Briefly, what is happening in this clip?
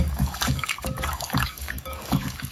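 Bare hands kneading and squeezing raw chicken wings in marinade in a glass bowl: irregular wet squelches and squishes.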